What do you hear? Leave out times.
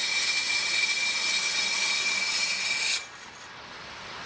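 Kwik-Way on-car brake lathe's cutting bits machining a spinning front brake rotor: a steady, high-pitched metallic screech and hiss.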